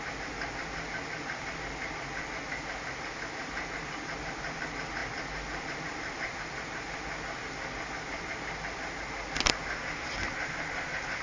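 Steady low background hum and hiss, with one sharp click about nine seconds in.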